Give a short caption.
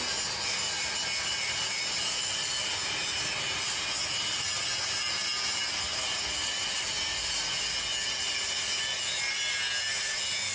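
Steady rasping, grinding noise of workshop machinery, without a break, with a few faint high whining tones in it.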